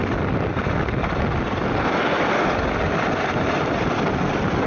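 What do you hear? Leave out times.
Onboard sound of a go-kart engine running hard, its pitch climbing as the kart accelerates along the straights and dropping off when it slows for the corners.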